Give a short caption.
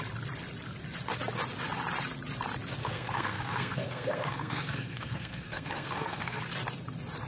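Wet lumps of sandy cement being squeezed and crumbled by hand in a basin of water. Gritty grains and chunks pour and splash back into the water in uneven bursts.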